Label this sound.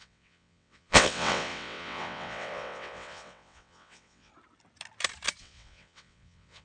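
shotgun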